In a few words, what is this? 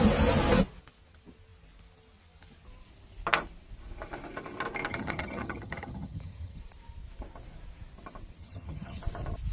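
torch; paper towel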